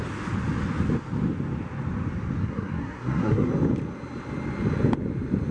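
Boeing 777-300ER's GE90 jet engines running at high thrust as the airliner rolls along the runway: a steady low-pitched rumble with a faint high fan whine, heard over gusty wind on the microphone.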